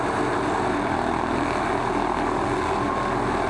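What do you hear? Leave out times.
MD 500-series turbine helicopter hovering close by, its main rotor and engine running steadily and evenly.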